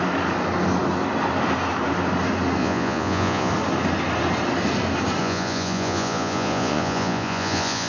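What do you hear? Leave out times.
Freight train tank cars rolling past at speed, their steel wheels running on the rails in a steady, continuous rumble and clatter.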